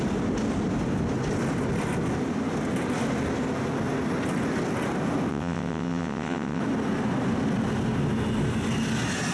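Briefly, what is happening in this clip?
Budapest tram heard from inside the car.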